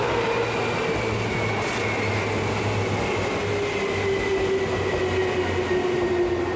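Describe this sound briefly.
A yellow Seibu electric commuter train passes close by at a level crossing.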